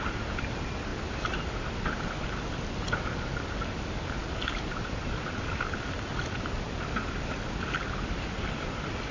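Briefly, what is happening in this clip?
Canoe paddles dipping and pulling through calm water alongside a metal canoe, a faint, steady wash with a few sharp clicks or knocks spread through it. The sound is muffled by the GoPro's waterproof housing.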